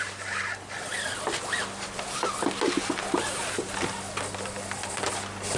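Nylon lacing rope being pulled and threaded through loops along a canoe's hull: irregular rustling and scraping of cord and deck fabric, with a cluster of sharp clicks about two and a half seconds in, over a steady low hum.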